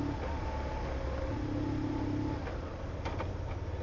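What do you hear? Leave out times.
BMW R1150GS boxer-twin motorcycle engine running steadily under way.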